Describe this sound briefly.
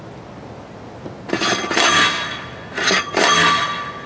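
A manual post driver slamming down onto a steel post, driving it into the ground. The metal clanks ring on after each strike and come in four bursts of a few blows each.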